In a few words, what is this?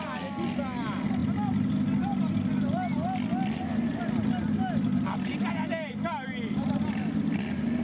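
race car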